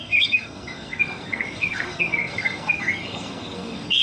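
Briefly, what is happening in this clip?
Oriental magpie-robin (kacer) singing.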